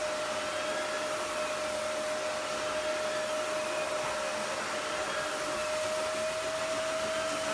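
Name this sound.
vacuum cleaner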